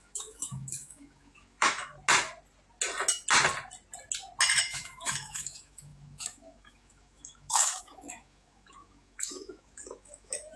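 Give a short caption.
Close-up eating sounds.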